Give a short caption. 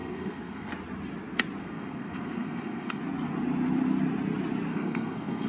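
Street traffic running.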